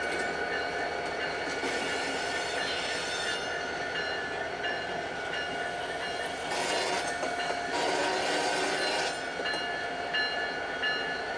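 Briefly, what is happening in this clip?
Diesel freight locomotives rolling slowly past, engines running, with a steady high-pitched steel wheel squeal.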